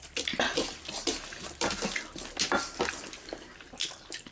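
Close-up eating sounds: fingers squishing and mixing moist crushed-maize rice with curry, with many short, sharp wet smacks and clicks of chewing and lips.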